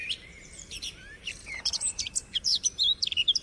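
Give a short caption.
A flock of gulls calling around someone feeding them.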